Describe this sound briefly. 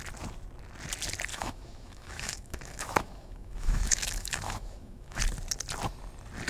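Close-miked crunching: a string of short, irregular crunches, one after another, with no steady rhythm.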